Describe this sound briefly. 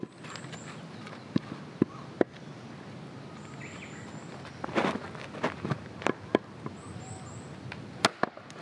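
Hatchet blows splitting firewood into kindling on a wooden chopping block: sharp, irregular knocks and cracks of steel into wood, with split pieces clattering down. Small birds chirp in short high runs in the background.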